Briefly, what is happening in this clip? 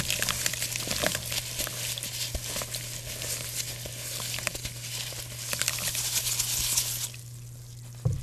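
Wet block of gym chalk crackling and crumbling, a fizzing sizzle full of small crunches and squishes, with a few louder crunches.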